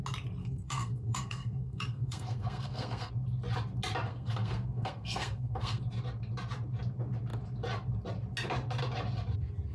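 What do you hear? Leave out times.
Glass bowl clinking and scraping against a large enamel basin.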